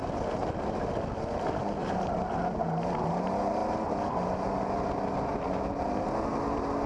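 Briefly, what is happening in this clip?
Dirt-track stock car's engine racing, heard from inside the cockpit: loud.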